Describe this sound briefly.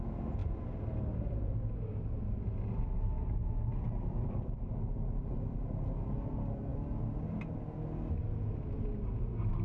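Alfa Romeo Alfasud 1.5 TI's flat-four boxer engine, heard from inside the cabin while being driven hard on a race track. The revs rise and fall repeatedly.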